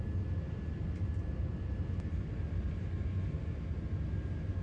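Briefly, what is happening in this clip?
Steady low rumble of an Airbus A380's engines and airflow heard inside the cabin on final approach for landing, with a faint steady whine above it.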